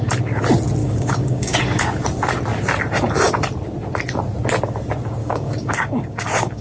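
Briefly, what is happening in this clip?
Close-miked chewing and wet mouth sounds of a person eating paratha: irregular biting, smacking and soft crunching, over a steady low hum.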